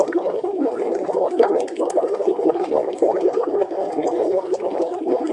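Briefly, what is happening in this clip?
Aquarium water bubbling steadily: a dense, even stream of tiny bubble pops with no change.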